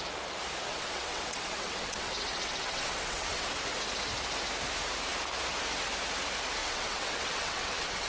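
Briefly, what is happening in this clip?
Wind rustling through trackside trees, a steady hiss that grows slowly louder.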